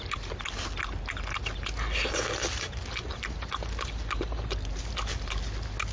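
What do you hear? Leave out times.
Close-up sounds of a person eating grilled fish by hand: many small, wet lip-smacks and chewing clicks.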